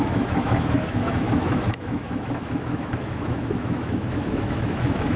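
Sterndrive cruiser's MerCruiser 5.0 MPI V8 running at low speed under way, a steady low rumble, with wind buffeting the microphone.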